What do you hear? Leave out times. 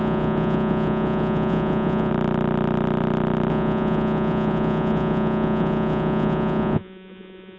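Crab Pulsar's radio pulses played as sound: a steady, rapid buzz.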